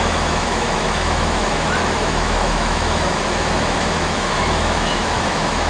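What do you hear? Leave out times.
Steady rumbling noise with uneven low pulsing as the LNER A3 Pacific steam locomotive 60103 Flying Scotsman approaches slowly along the platform.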